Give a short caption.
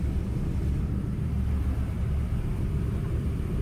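1928 Ford Trimotor's three radial engines running at taxi power, heard from inside the cabin as a loud, low, steady drone with an uneven throb.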